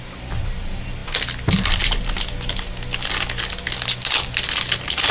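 Foil wrapper of a Panini Donruss basketball card pack crinkling as it is picked up and torn open. It comes in irregular bursts of crinkling that start about a second in and come thickest near the middle and near the end.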